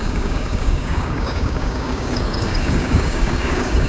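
Steady wind buffeting on an action camera's microphone, with the rumble of mountain bike tyres rolling over a dirt trail.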